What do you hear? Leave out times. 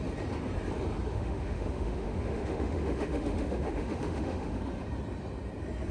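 Freight cars of a fast-moving train rolling past: a steady rumble of steel wheels on rail, with repeated clicks of wheels over the rail joints.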